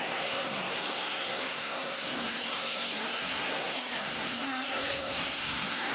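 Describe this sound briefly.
Several 1/5-scale gas RC trucks' small two-stroke engines running together, revving up and down in overlapping, wavering pitches as the trucks race.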